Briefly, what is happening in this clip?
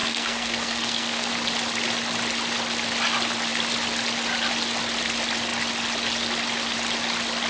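Water splashing and trickling steadily as it spills over the scalloped rims of a tiered stone garden fountain into the bowls and basin below. A steady low hum sits underneath.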